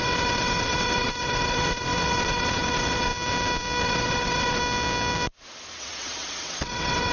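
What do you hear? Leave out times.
Light aircraft cockpit noise, engine and airflow heard through the intercom, with a steady high stall warning horn sounding during a practice stall.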